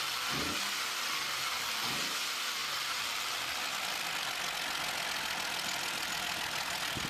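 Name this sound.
car engine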